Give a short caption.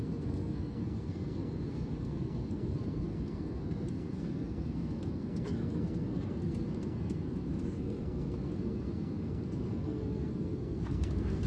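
Jet airliner landing, heard from inside the cabin.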